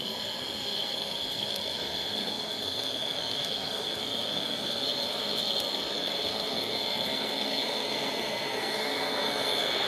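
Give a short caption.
Radio-controlled model Claas Xereon 5000 tractor driving and pushing through snow, with a steady high whine from its drive that rises and grows louder.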